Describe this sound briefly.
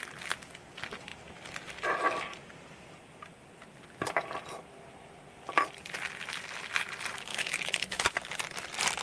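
Clear plastic packaging crinkling, with scattered sharp clicks of small plastic and metal Beyblade parts being fitted together and set on a tabletop.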